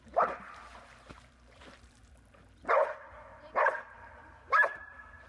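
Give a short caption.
Dog barking at a duck decoy: one bark.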